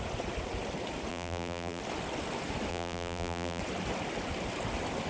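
A small mountain river's water rushing steadily.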